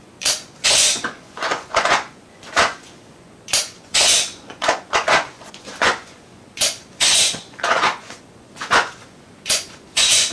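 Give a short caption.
Handling noise of a red-dot pistol in dry-fire draw practice: sharp clicks and short scrapes as it is drawn from and pushed back into a hard belt holster with gloved hands and the trigger is pulled on an empty gun.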